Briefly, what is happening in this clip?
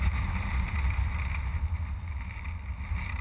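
Carl Goldberg Electra RC sailplane's electric motor and propeller whining steadily.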